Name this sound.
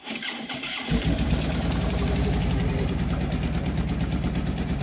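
motorcycle engine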